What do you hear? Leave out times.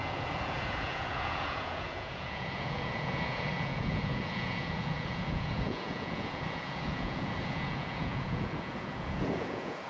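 Airbus A320's jet engines running at low taxi thrust.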